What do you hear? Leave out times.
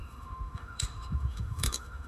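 Several chime tones ring and fade, overlapping one another.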